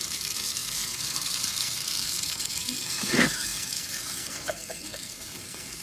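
A battery-powered GeoTrax toy car whirs steadily as it runs along its track. A brief louder knock comes about three and a half seconds in, and a few light clicks follow.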